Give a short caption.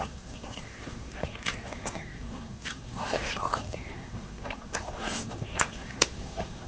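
Close-miked eating: a man chewing mouthfuls of rice and curry eaten by hand, with crunching and many sharp wet mouth clicks at an irregular pace.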